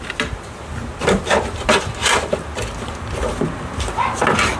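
Firewood sticks being handled, knocking and rubbing against each other, with several separate sharp wooden knocks.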